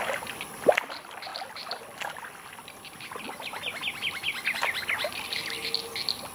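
Birds chirping over faint water sounds, with two sharp knocks, one about half a second in and one near the end.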